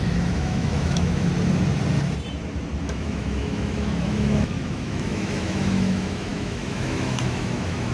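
Steady low engine rumble of motor vehicles, with a few faint light clicks.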